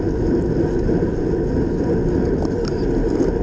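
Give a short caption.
Steady wind rush and tyre noise picked up by a bicycle-mounted camera riding at race speed on a wet road.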